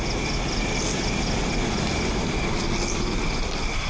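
Low rumble of distant traffic that grows louder about halfway through, with insects chirping in a steady repeating pattern.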